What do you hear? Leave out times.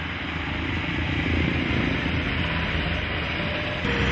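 ALLTRACK rubber-tracked carrier's engine and tracks running over snow.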